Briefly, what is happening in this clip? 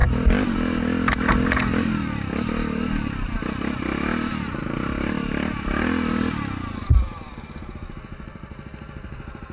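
Honda XR 250 Tornado's single-cylinder four-stroke engine revving up and down under a rider on a dirt trail.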